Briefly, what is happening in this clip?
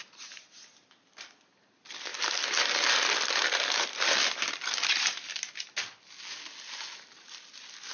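Tissue paper and bubble wrap crinkling as hands unpack a small cardboard box of beads.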